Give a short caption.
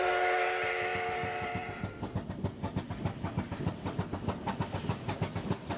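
Steam whistle of K-36 2-8-2 narrow-gauge locomotive No. 488, sounding a chord of several tones.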